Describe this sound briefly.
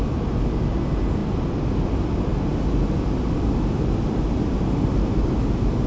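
Steady loud low rumble and hiss of plant machinery.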